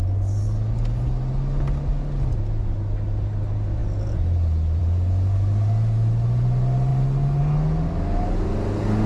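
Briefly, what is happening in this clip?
Ferrari California's V8 engine pulling through the gears, heard from inside the cabin. Its pitch climbs and drops back at each upshift.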